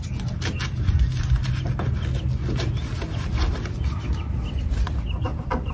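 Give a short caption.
Plastic fender flare being pressed and worked into place on the truck's fender: irregular small clicks, taps and knocks of plastic over a low rumble.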